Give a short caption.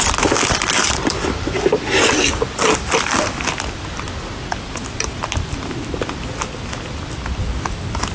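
Plastic wrapper of a banana loaf crinkling and tearing as it is opened and the loaf is pulled out.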